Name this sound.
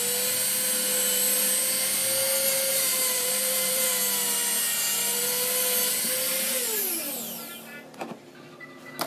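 rotary tool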